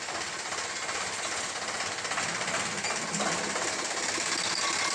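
Tractor diesel engine idling with a fast, even knock, growing louder toward the end.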